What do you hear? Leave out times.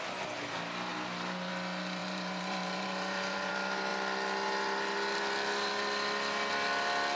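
White 4000 truck's diesel engine heard from inside the cab, pulling up through the gears.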